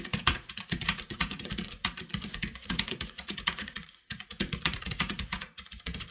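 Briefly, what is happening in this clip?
Keychron K3 low-profile mechanical keyboard with clicky blue switches being typed on quickly.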